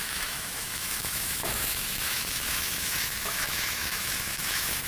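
Boiled spaghetti frying in butter and pan drippings in a skillet: a steady sizzle, with the stirring of a big spoon turning the noodles over. One sharp click of the spoon against the pan about one and a half seconds in.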